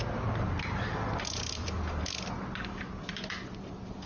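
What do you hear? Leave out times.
Socket ratchet on a long extension clicking in quick runs as it backs out a 10 mm bolt on a diesel engine's intake.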